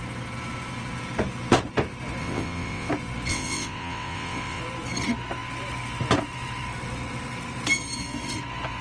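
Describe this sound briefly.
Butcher's meat band saw running with a steady hum.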